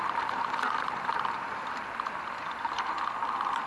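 Bicycle in motion: a steady rush of tyre and wind noise with scattered irregular clicks and rattles, the sharpest about a second in and again near the end.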